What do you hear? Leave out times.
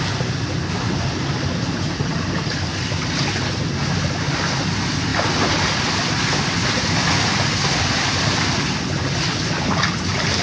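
A steady rushing noise.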